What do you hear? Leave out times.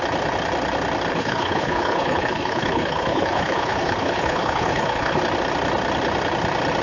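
Cummins N14 14-litre inline-six turbo diesel in a 1993 International 2574 semi truck, idling steadily.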